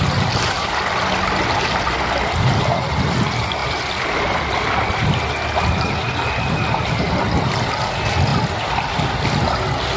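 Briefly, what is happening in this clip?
Fountain water: a small jet bubbling up in a shallow circular pool, giving a steady trickling splash, with gusts of wind rumbling on the microphone now and then.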